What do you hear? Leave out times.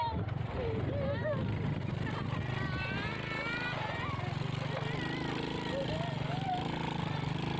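The small engine of a Suzuki underbone motorcycle pulling a passenger sidecar runs steadily as it is ridden over rough dirt. Children's voices call out over it throughout.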